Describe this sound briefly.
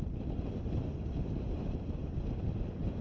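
A vehicle driving, its engine and road noise buried under heavy wind buffeting on the microphone.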